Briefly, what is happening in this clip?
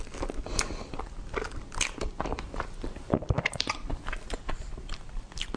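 Close-miked biting and chewing of a crusty, herb-flecked baked bread, with many crisp crunches throughout.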